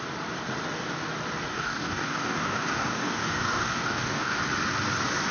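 Prewar Marx 999 toy steam locomotive's electric motor whirring as it pulls ten tin lithographed cars over tinplate track, with the wheels running on the rails. It grows louder about one and a half seconds in as the train passes close by. The freshly oiled motor is running smoothly at half power.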